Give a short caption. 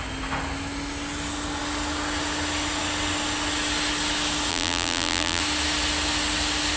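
Hot air rework station blowing on a laptop motherboard to desolder a small component.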